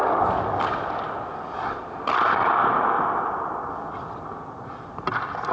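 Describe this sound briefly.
Hockey pucks and sticks striking hard: a string of sharp cracks and knocks.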